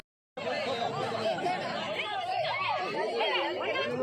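A crowd of villagers, mostly women and children, chattering at once with many overlapping voices, broken by a brief gap of silence about a quarter of a second in.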